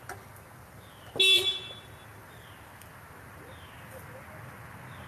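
A single short car horn toot about a second in, against a quiet outdoor background with faint, regularly repeating chirps.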